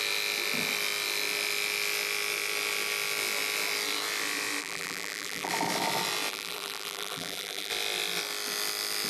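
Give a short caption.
Electric hair clippers buzzing steadily as they cut short hair on the side and back of a head, the pitch shifting slightly now and then as the blade works.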